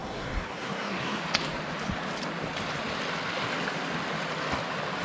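Creek water rushing steadily, with a single sharp click a little under one and a half seconds in.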